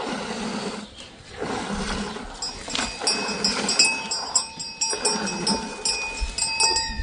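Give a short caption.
A goat being milked by hand into a metal pot.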